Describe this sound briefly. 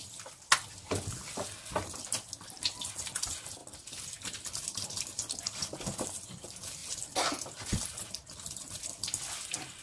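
Kitchen tap running into a stainless steel sink as vegetables are rinsed under it, with scattered knocks and clatters as they are handled.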